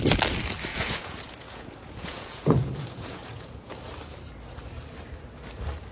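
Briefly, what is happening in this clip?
Plastic bag and bubble wrap crinkling and rustling as a windshield is unwrapped by hand.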